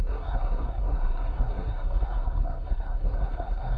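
Car driving slowly over a potholed dirt road, heard from inside the cabin: a steady low rumble of engine and tyres.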